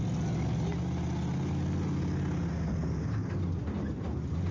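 Monster truck's engine running steadily at low speed, loud and close, with a deep even note.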